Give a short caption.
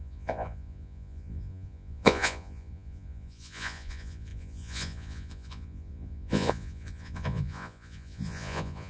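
A plastic spoon stirring a thick chili-flake seasoning in a glass bowl, clinking and scraping against the glass with a run of short, sharp knocks.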